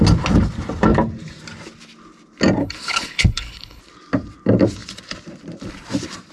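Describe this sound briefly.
Handling noise of a tool on plumbing fittings: a string of irregular knocks, clicks and scrapes as gloved hands work at PEX pipe and a valve fitting.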